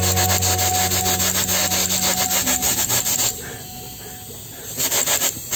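Gravity-feed paint spray gun hissing in rapid, chopped bursts as white paint is sprayed onto a small metal part. The spraying breaks off for about a second and a half near the middle, then starts again.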